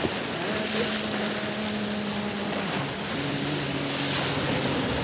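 Surf washing onto a sandy beach, with wind on the microphone. A steady humming tone runs over it from about half a second in, then drops to a lower, deeper hum around two and a half seconds in that fades out about four and a half seconds in.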